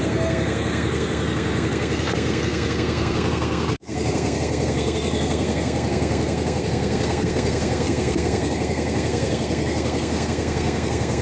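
An engine idling steadily with a fine, even pulsing; it cuts out for an instant about three and a half seconds in and carries on.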